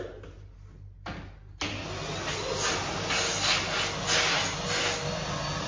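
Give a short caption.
Scattered clicks, knocks and rustles of handling.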